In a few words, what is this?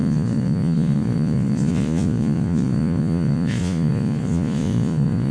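spatula scraping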